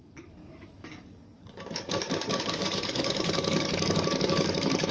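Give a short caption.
Sewing machine stitching a seam along a strip of fabric.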